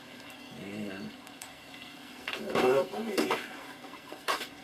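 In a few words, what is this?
plastic bottle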